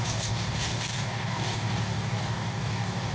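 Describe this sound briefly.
A motor running steadily.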